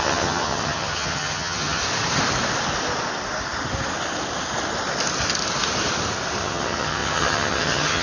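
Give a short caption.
Sea waves breaking and washing up a pebble beach.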